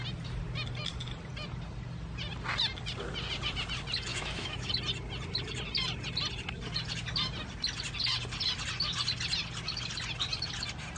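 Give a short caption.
A flock of small aviary finches, chiefly zebra finches, chirping and calling without a break in many short, overlapping notes, over a steady low hum.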